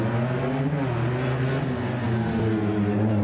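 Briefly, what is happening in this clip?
Small rear-engined Fiat 500-based race car driven flat out through a slalom, its engine pitch climbing hard and dropping again many times as it accelerates, lifts and changes gear.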